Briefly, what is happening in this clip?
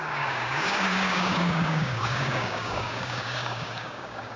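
Rally cars driving a special stage flat out: engines revving up and dropping back at each gear change, several times over.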